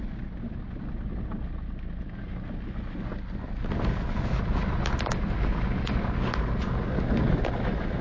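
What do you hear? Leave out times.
Car engine running at low speed while the car drives slowly through floodwater covering a road.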